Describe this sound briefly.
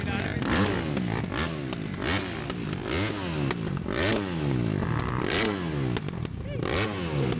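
A group of motorcycles and dirt bikes running together, several engines idling and revving at once so that their notes rise and fall over each other.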